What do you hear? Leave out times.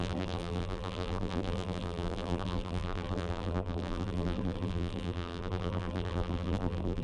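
Wind buffeting the camera microphone as a mountain bike rolls fast over loose gravel. The knobby tyres crunch on stones and the bike rattles, with many small clicks throughout.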